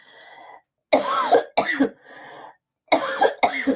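A woman coughing: four short coughs in two pairs, the first pair about a second in and the second near the end, with breathing between.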